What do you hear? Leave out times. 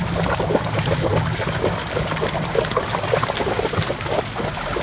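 Fast river rushing over rocks, a steady, loud rush of water.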